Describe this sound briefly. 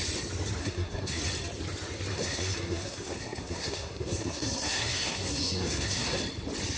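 ICF passenger coaches running on the track, heard from an open coach door: a steady rumble and rattle of wheels on rail, with a thin high squeal from the wheels coming and going.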